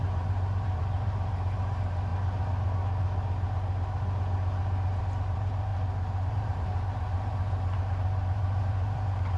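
Fishing boat's engine running steadily: a constant low drone that does not change.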